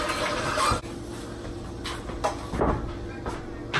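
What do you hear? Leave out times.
Kitchen clatter: dishes and cups knocked and set down on the counter, with a cupboard door closing.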